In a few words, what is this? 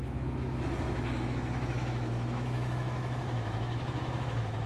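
engine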